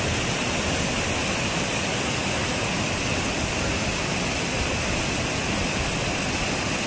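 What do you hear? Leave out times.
Steady rush of a mountain waterfall and stream.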